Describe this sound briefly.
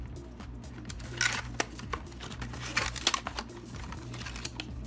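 Small cardboard product boxes being handled and opened: scattered light clicks, taps and short rustles of paperboard and packaging, over a steady low hum.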